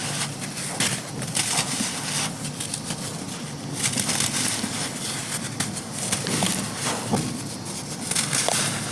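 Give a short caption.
Dry lumps of black sand crushed and crumbled in the hands: continuous gritty crunching full of small cracks.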